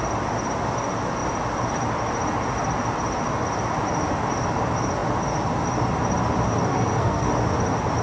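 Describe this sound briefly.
Steady high-pitched insect trill over a low, even background rumble.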